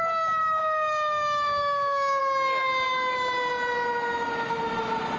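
Fire engine siren sounding one long, slowly falling tone as it winds down, with vehicle rumble growing in the second half as the fire engine passes and turns.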